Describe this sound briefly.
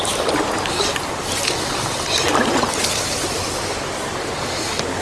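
Shallow stream flowing and rushing around a wader's legs, with scattered small splashes from wading.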